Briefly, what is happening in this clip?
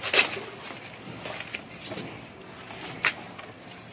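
Large banana leaves rustling and crackling as they are handled and cut with a knife: irregular short snaps and rustles.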